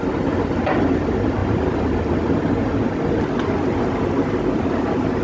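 Steady hiss and hum of a thick onion and cashew masala cooking in a covered pan on an induction cooktop, with one short click about half a second in.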